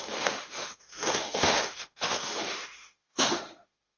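Packaging crinkling and rustling as a saddle pad is pulled out of it, in four bursts with short gaps, the last one brief and near the end.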